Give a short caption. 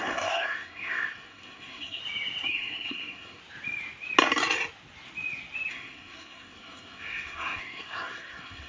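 Birds calling.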